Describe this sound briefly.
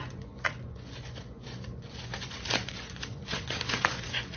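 Bubble wrap and plastic packaging being handled, crinkled and pulled open by hand.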